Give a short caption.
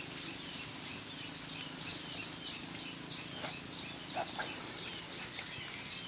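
Outdoor insect chorus.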